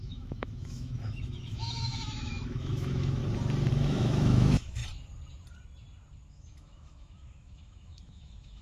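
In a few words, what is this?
animal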